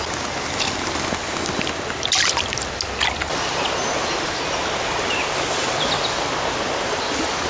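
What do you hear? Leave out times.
Trout stream flowing steadily over riffles.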